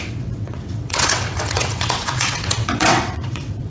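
Scissors cutting the top off a plastic mystery bag, then the bag crinkling as it is handled: a quick run of sharp snips and crackles from about a second in to about three seconds in.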